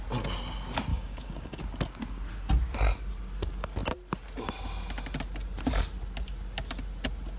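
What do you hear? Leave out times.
Handling noise from a hand-held phone: scattered light clicks and rubbing.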